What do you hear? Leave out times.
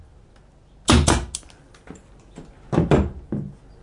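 Air-powered pin nailer driving pins into wood.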